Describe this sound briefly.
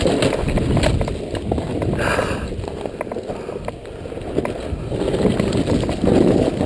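KTM dirt bike ridden slowly over loose rock: its engine running at low revs with several swells of throttle, mixed with scattered knocks and clatter from the tyres and suspension on stones.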